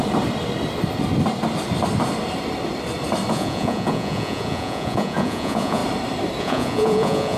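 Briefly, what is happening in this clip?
Long container freight train passing at speed, its wagons' wheels clattering over rail joints in a steady, repeating clickety-clack.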